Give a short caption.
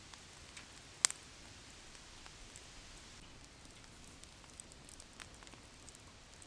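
Wood fire burning in a metal fire ring, crackling with scattered pops over a low rumble.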